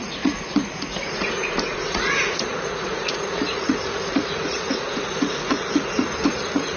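Hen pecking feed off a wooden board: a string of short, sharp taps, two or three a second, over a steady background drone of insects.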